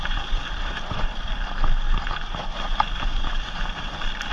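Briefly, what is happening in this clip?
Rocky Mountain Thunderbolt mountain bike rolling fast on a dirt and gravel forest trail: a steady rush of tyre noise and wind on the camera's microphone, with many small clicks and rattles from the bike over the ground.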